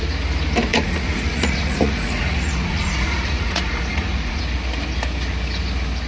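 A few sharp plastic clicks and taps as a small plastic water bottle is handled and its spray top fitted, the loudest about half a second in, over a steady low hum.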